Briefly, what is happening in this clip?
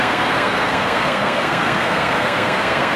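Waterfall.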